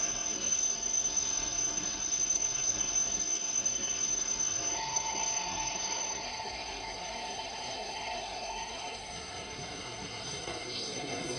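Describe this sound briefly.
Electric train running through a station.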